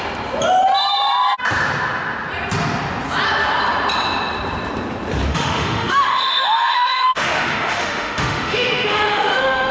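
Volleyball being struck again and again during a rally in a gym, sharp thuds of hands on the ball ringing in the hall, with players' voices calling out.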